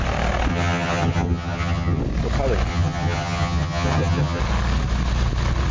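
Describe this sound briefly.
Single-engine light aircraft's piston engine and propeller running steadily close by as the plane taxis.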